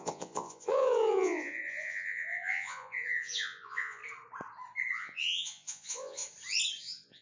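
White-rumped shama singing: a quick run of clicking notes, a loud harsh call that slides downward, then a varied string of clear whistled phrases rising and falling.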